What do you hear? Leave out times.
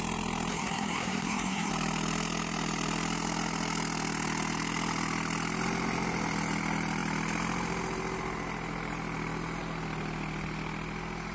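Deutz-Fahr Agrolux 70 tractor's diesel engine running steadily under load while pulling a three-bottom mouldboard plough through the soil.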